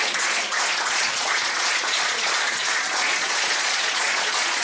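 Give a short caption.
Audience applauding steadily: dense clapping of many hands that holds level throughout.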